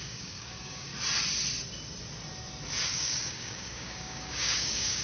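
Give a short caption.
CNC laser cutting table cutting thick steel plate: a steady hiss of the cut over a low machine hum.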